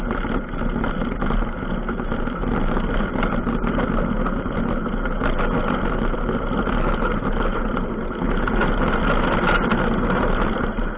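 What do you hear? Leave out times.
Continuous riding noise from a camera mounted on a bike moving along a rough dirt trail: a steady loud rumble with wind on the microphone and scattered knocks and rattles from bumps.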